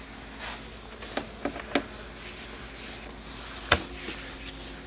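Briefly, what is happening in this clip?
Scattered clicks and knocks of a cordless tool and metal fasteners against the engine's intake manifold, over a steady low hum.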